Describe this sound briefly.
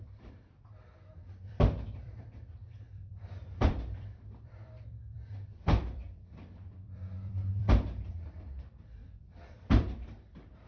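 Punches and kicks landing on a free-standing BOB (Body Opponent Bag) training dummy.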